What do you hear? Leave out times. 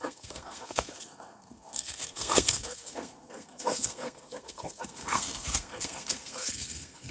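Dogs panting close to the phone while a hand pets them, with irregular rustling and handling noise.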